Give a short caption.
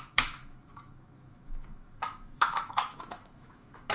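Hands unwrapping and opening a box of hockey cards: rustling and tearing of wrapping and cardboard in several bursts, with sharp clicks and taps in between.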